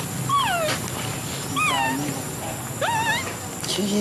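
Young macaque giving three faint, thin cries: the first two fall in pitch and the third rises and wavers.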